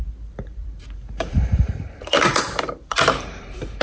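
Plastic makeup compacts clicking and clattering against each other as they are handled in a drawer: a few light clicks about one and a half seconds in, then two sharp bursts of clatter, just after two seconds and around three seconds.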